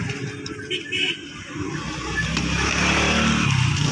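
A motor vehicle's engine running past on the road, growing louder in the second half, over some background voices.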